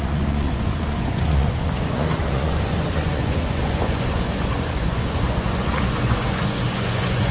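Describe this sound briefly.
Off-road 4x4 engines running steadily under load as they drive through deep mud.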